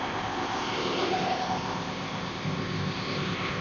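A motor running steadily with a low hum, growing slightly louder over the few seconds.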